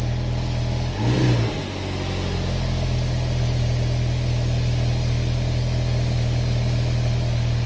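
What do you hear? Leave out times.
Honda Civic Type R FK8's 2.0-litre turbocharged four-cylinder on its stock exhaust: a few clicks.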